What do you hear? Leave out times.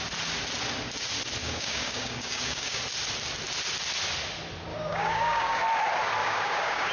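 Two whips cracked in a fast, even rhythm, imitating a horse's hoofbeats as it goes through its gaits.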